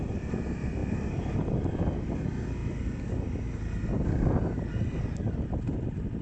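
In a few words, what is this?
motorcycle engine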